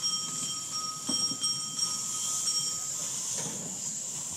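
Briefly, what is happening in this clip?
Steam hissing steadily from a small Marschutz & Cantrell Gypsy steam locomotive, with a few faint knocks.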